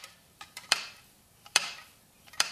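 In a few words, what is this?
tobacco cutter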